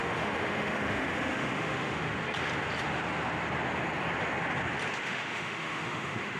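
A demolition excavator's diesel engine running steadily under a broad hiss of working noise, with one sharp crack about two seconds in. The low rumble eases a little near the end.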